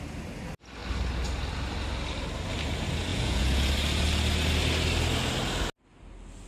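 Street traffic: a car's tyre and engine noise growing louder over a few seconds, then cut off suddenly, followed by a quieter street hum near the end.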